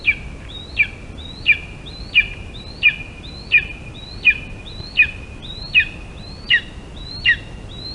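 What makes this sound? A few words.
eagle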